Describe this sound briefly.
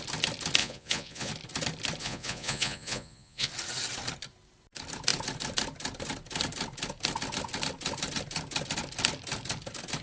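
Manual typewriter typing: rapid key clacks.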